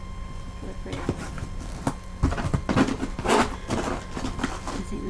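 Clear rigid plastic packaging being handled: a run of clicks and crackles, the loudest about three and a half seconds in.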